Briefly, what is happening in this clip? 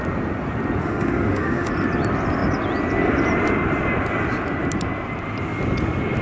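Embraer E175's twin turbofan engines (GE CF34) on landing approach.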